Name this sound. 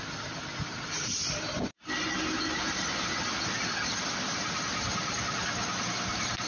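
bus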